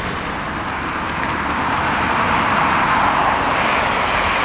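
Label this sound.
road traffic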